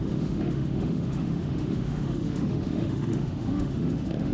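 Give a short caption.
Dirt bike engine running steadily at trail speed on the rider's own bike.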